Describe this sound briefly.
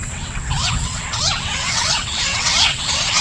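Bush quail calling: fast runs of short, high chirps in bursts.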